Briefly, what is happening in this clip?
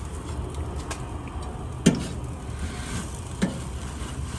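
Charcoal fire under a grill grate crackling, with a few sharp pops over a low steady rumble.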